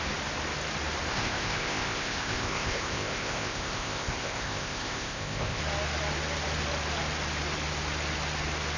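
Steady rushing of running water, with a low steady hum underneath and faint voices in the distance.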